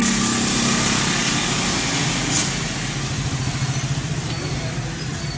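Steady low rumble of a motor vehicle engine running, its pitch settling a little lower about two seconds in.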